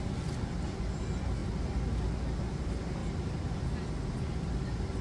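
Steady low rumble of an airliner cabin inside a Boeing 777-200, even and unchanging.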